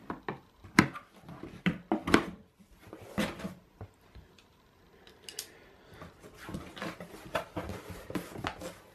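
Cardboard box being opened by hand: cut packing tape and cardboard flaps pulled apart and folded back. It makes a run of sharp scrapes, knocks and rustles, busiest at first, quieter for a couple of seconds midway, then picking up again.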